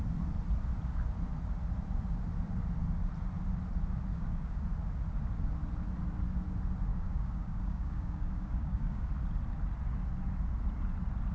Moorlinse, Berlin Buch - near the pond, ambience
13:19 Moorlinse, Berlin Buch
Deutschland, December 2020